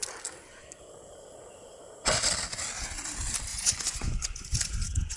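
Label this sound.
firework fuse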